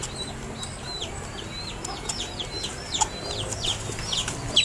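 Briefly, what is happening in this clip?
Birds chirping in quick, repeated short notes throughout.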